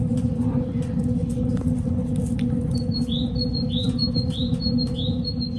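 Steel pot of porridge humming steadily as it cooks on the stove, a low even drone. From about halfway a bird chirps repeatedly, about once every half second, over a thin high whistle.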